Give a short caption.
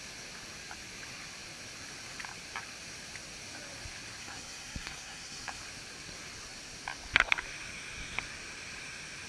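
Water sloshing and splashing around a GoPro held at the surface by a swimmer in a waterfall pool, over a steady rush of water.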